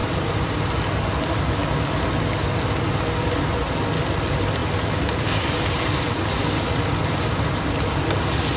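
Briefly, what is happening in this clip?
Gas stove flame and a pan of minced beef in soy sauce simmering on it: a steady rushing noise with a low rumble, and brief spells of brighter hiss from the cooking sauce now and then.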